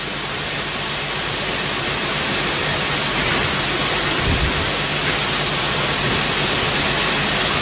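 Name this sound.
hiss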